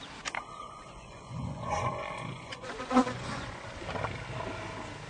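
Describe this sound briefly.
Deep calls of a large wild animal.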